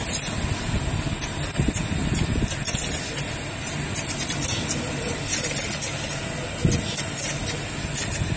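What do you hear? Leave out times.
Tiltable rotary drum quenching furnace in operation.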